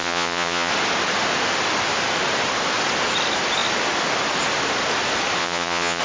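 Steady, even hiss of open-air background noise, with a few faint, short high chirps about halfway through and near the end.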